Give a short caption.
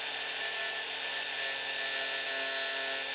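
Angle grinder with a 50-grit sanding disc running steadily while grinding back MDF crown moulding for a cope, its whine changing tone a few times.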